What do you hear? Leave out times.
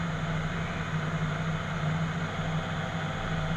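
Cockpit noise of an ATR 72-600 turboprop airliner in flight: a steady low drone from its twin Pratt & Whitney PW127 turboprop engines and propellers, with a constant rush of air over the airframe.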